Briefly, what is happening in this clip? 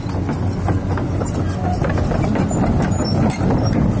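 Tracked excavator crawling along: its diesel engine running with a steady low hum, over a stream of metallic clanks and clicks from the steel track links, all growing louder as the tracks come close.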